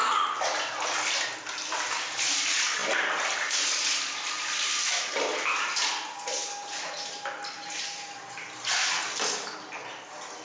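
Water scooped from a plastic bucket with a mug and poured over a baby, splashing onto the tiled floor in several pours one after another.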